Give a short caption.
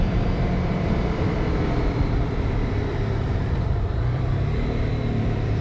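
Honda CB300R single-cylinder engine running under way, its pitch climbing and falling off again several times as the rider accelerates and eases off.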